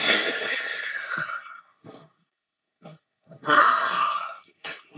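A person's heavy, breathy exhales during an exercise, in several bursts: a long one starting just after the start, a few short puffs, and another long one about four seconds in.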